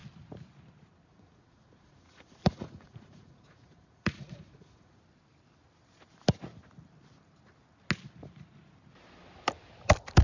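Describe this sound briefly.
Football kicks on artificial turf, the ball thudding against a target board.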